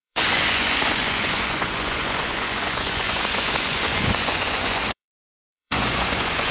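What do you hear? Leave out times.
Heavy rain shower falling on a wet street.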